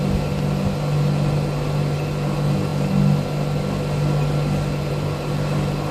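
A steady low hum over a faint hiss, unchanging throughout.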